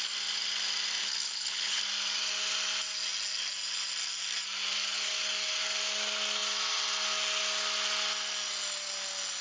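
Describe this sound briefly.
Electric grinder running continuously against galvanized steel, grinding the zinc coating off a harrow part so it can be welded and cutting one side down. The motor's pitch dips and recovers slightly as the wheel is pressed into the metal, under a steady high hiss.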